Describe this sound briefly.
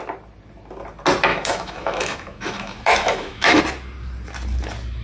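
Small parts of a Joby TelePod selfie-stick tripod being handled.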